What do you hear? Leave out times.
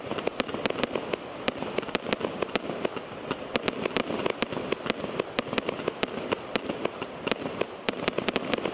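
Legenda "New Year Party" A7535 firework cake, a 100-shot, 1-inch-calibre battery, firing shot after shot.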